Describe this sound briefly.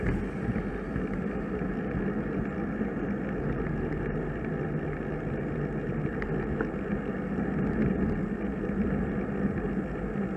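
Steady rush of wind and tyre noise from a moving bicycle, heard through the camera riding along.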